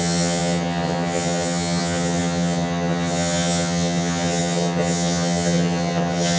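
Plastic planchette sliding across a Ouija board in a series of short scraping strokes, over a steady low hum.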